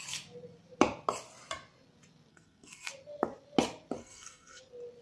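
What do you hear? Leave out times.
Metal spoon stirring dry flour in a glass bowl: irregular clinks and scrapes of the spoon against the glass.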